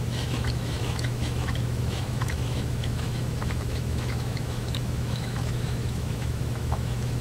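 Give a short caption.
Two people chewing crunchy chocolate-cream-filled Hello Panda biscuits.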